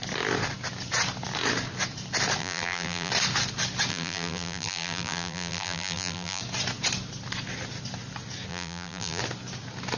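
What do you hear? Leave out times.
Origami paper being folded and creased by hand: irregular crinkles, rustles and sharp crackles of stiff paper, with a faint steady low hum underneath.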